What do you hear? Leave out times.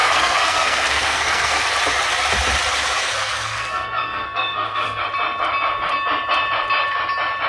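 Sound-equipped Broadway Limited HO scale C&O Greenbrier #614 steam locomotive model running.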